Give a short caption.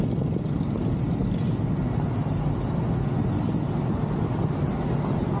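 Steady low rumble of a motorcycle in motion, heard from the pillion seat: the engine running at an even pace, mixed with wind on the microphone.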